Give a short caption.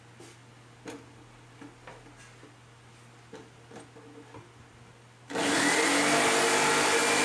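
A few light taps.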